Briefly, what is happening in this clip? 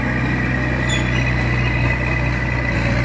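Diesel engine of heavy earthmoving machinery running steadily, with scattered clicks and knocks.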